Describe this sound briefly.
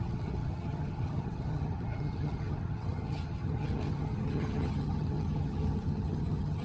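Cabin noise of a 2023 Siemens LRV4 light rail car pulling away and running on rails.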